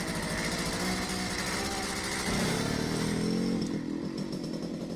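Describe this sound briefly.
Motorcycle engine running as the bike rides along.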